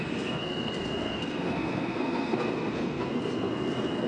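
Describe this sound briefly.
R160A-1 subway train pulling out and picking up speed.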